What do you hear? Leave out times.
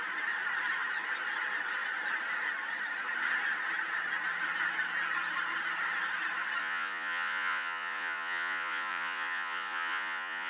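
Dense chorus of a large flock of waterbirds calling at once, their calls merging into a steady din, with short high whistled notes scattered over it.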